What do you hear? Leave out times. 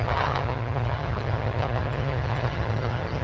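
Amtrak California Zephyr passing.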